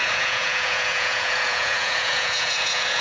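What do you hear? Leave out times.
Model diesel locomotives' sound-decoder audio from small onboard speakers.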